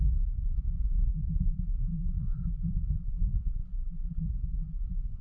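Steady low rumble heard inside the cabin of an Airbus A380-800 on its landing rollout, the aircraft rolling down the runway just after touchdown.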